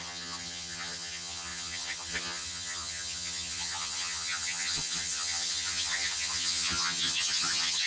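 Shallow creek water trickling and splashing over rocks and leaf litter, with a constant fizzing patter that grows louder toward the end.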